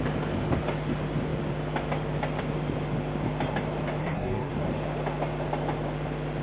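Container wagons of a freight train rolling past, their wheels clicking irregularly over the rail joints, over a steady low hum. Heard through a security camera's microphone.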